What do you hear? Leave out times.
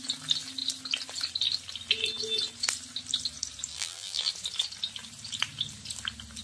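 Sliced shallots, garlic and chilli sizzling in hot oil in a wok, stirred with a spatula that scrapes and clicks against the pan.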